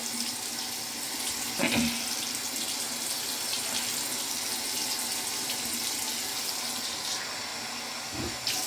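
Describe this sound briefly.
Bathroom sink tap running steadily while shaving lather is rinsed off the face, with a few brief splashes or knocks.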